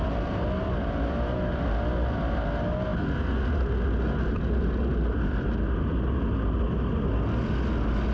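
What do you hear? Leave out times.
A USAC 410 non-wing sprint car's 410-cubic-inch V8 running hard, heard from the cockpit. Its pitch wavers up and down through the laps.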